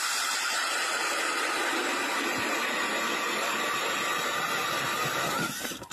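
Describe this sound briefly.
Cordless drill driving a hand ice auger down through lake ice: a steady motor whine over the grinding and crunching of the auger blades cutting ice.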